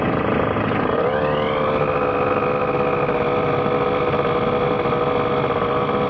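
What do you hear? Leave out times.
TrueLite ultralight aircraft's engine and propeller running under changing throttle.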